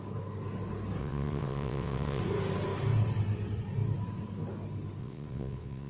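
Low rumble of a road vehicle passing, building to its loudest about three seconds in and then fading, with a hiss over it.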